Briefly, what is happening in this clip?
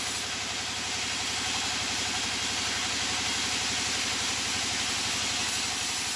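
Band sawmill running steadily and resawing a wooden board into thinner planks: a constant low machine hum under the hiss of the blade cutting through the wood, with small shifts in the hiss as the board is fed.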